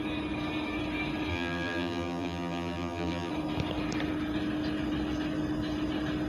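Steady hum with one constant tone over an even hiss, and a few short clicks about three and a half seconds in.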